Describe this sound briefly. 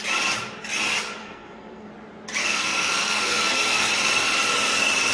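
Battery-powered Graco handheld airless paint sprayer's pump motor buzzing as it sprays paint: a steady run.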